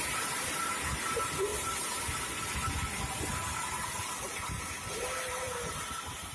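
Motorcycles running on a road, heard on a phone recording made from a moving vehicle alongside them, under a steady rush of wind and road noise.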